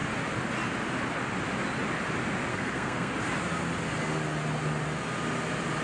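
Steady assembly-plant floor noise, an even rushing din, with a low machine hum coming in about halfway through.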